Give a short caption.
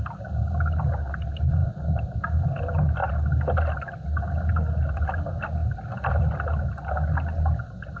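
Water lapping and slapping against a plastic kayak hull, a fluctuating low rumble that goes on throughout, with scattered small clicks and knocks.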